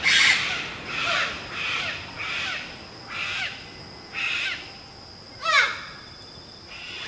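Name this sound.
parrot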